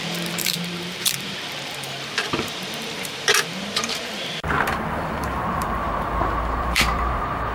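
Light handling noises as hands wrap tape around a sparkler: a few short clicks and taps in the first half. After a cut, a faint steady background and one loud sharp click near the end.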